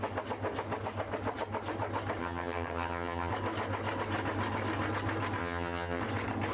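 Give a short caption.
Electric chaff cutter running steadily, its motor giving a constant low hum while the blades chop straw fed in by hand, a dense rattling hiss of cutting over the hum.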